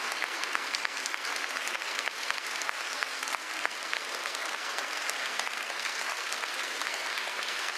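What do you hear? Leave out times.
A large audience applauding: steady, dense clapping of many hands.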